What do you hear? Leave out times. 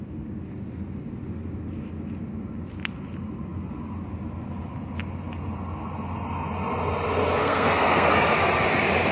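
Two-car Koleje Dolnośląskie Newag Impuls multiple unit arriving at the platform.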